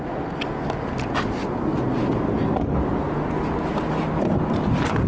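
Steady rumble and hum of outdoor traffic, broken by a few sharp clicks and knocks; the loudest comes about three seconds in.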